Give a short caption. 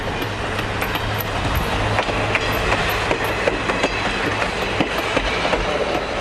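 General Electric 80-ton diesel switcher and its coaches passing close by, the diesel engine running and the wheels rolling on the rails.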